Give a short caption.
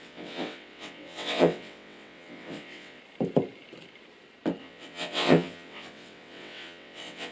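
Irregular light clicks and knocks with rubbing, as of small objects being handled.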